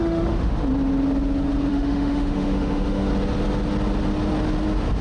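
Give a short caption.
Porsche Boxster engine pulling hard through the gears. Its pitch climbs in each gear and drops sharply at the upshifts.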